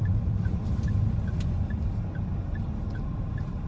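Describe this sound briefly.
Car cabin noise while driving: a steady low rumble of engine and road.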